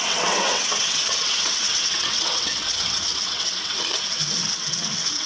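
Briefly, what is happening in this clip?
Pressure-cooked chicken pieces sizzling in hot oil in an iron kadai, a steady hiss with scattered small pops, slowly dying down as the juices cook off.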